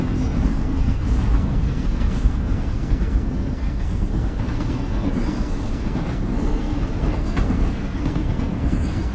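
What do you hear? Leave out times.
Double-stack container well cars of a freight train rolling past close by: a steady low rumble of steel wheels on the rails.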